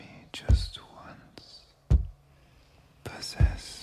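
Whispered voices over slow, deep drum thumps that come about every second and a half, three of them.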